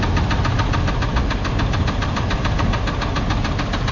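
Small-block Chevy V8 running steadily with a rapid, even knocking in time with the engine: a connecting-rod knock from a failing rod bearing.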